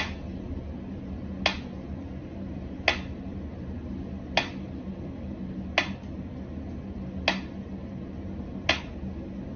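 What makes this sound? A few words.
metronome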